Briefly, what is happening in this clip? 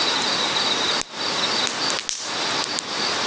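Cedar firewood burning in an open fire pit, crackling with frequent sharp pops at irregular intervals. Behind it runs the steady rush of a mountain stream and a high, pulsing insect chirp.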